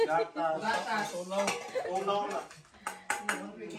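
Women talking, with several quick, sharp clinks of kitchen tableware about two and a half seconds in.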